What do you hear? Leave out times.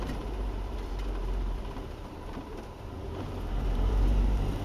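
Engine and road noise of a 1999-model car, heard from inside the cabin as it moves off from a stop and drives on. The engine pitch rises and falls several times as it accelerates, with a few sharp clicks scattered through.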